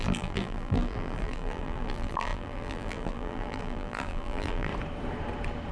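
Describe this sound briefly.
Scattered small clicks and knocks of a food chopper's electric motor assembly being handled and pressed down into its plastic base housing.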